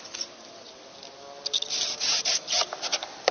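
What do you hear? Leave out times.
Hands working a rubber bicycle tyre onto a plastic wheel: scattered rubbing, scraping and clicking of rubber against plastic, in uneven bursts.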